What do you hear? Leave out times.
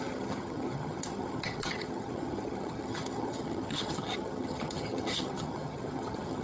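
Small clicks as the battery cover of a Lamax X7.1 Naos action camera is opened and the battery slid out.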